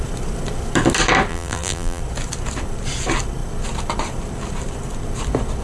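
Handling noises from a small tissue-wrapped gift box and satin ribbon: light taps and rustles, with a louder quick run of clicks about half a second in.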